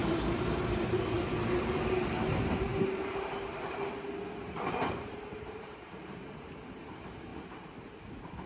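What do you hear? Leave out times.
Electric commuter train pulling along a station platform: a heavy rumble of wheels on rail, with the motors' whine slowly rising in pitch as it gathers speed.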